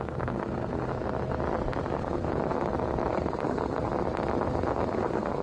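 Air drawn in through the Max-Air livewell air-intake vent on a bass boat's gunwale while the livewell recirculation pump runs: a steady rushing noise over a faint low hum, pulling in plenty of air as the aerator should.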